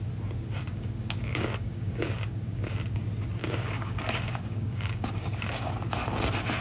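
A hand rummaging and crunching through a plastic tub of crumbly white cornstarch chunks: a dry crackle with many sharp clicks and snaps at irregular moments, over a steady low hum.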